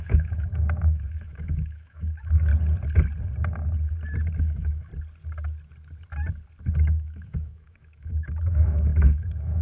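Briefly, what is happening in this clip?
A sliding-seat rowing wherry under way: a low rush of water along the hull that swells and fades with each stroke, with oar splashes and short knocks from the oars and rigging in a steady repeating rhythm.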